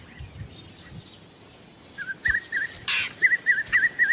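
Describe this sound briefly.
Vervet monkey alarm calls, signalling a predator nearby.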